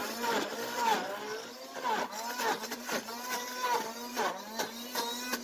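Pampered Chef Deluxe Cooking Blender motor grinding clumped frozen fruit on its grind setting. Its pitch keeps dipping and recovering as the load changes, with frequent sharp knocks throughout.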